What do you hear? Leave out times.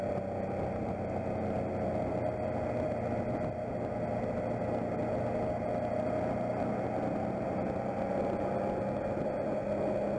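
Motorcycle engine running at a steady cruise, its pitch wavering only slightly, over a steady rush of wind and road noise on a wet road.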